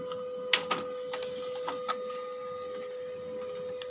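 HP LaserJet M1005 MFP laser printer running a copy job and feeding a sheet through: a steady motor whine with several sharp mechanical clicks in the first two seconds, the loudest about three quarters of a second in.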